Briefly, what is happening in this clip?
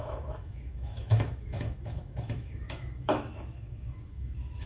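Several short, sharp clicks and knocks as fabric pieces are arranged under a sewing machine's presser foot.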